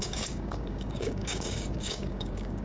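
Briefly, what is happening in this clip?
Close-up eating sounds from a person picking at and chewing braised crucian carp: chopsticks clicking and scraping against a plastic bowl and plate, with mouth sounds.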